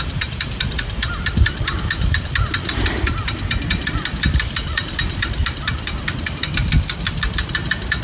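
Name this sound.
winch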